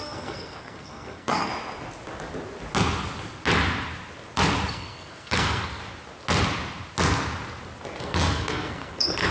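Basketball bouncing on a hardwood gym floor: about nine irregular bounces, each trailing off in the hall's echo, with a few short, high sneaker squeaks.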